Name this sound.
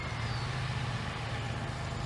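wind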